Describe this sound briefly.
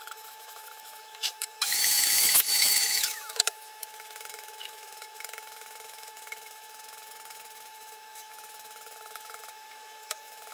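Vacuum cleaner switched on in four short bursts to suck dust off the wooden board.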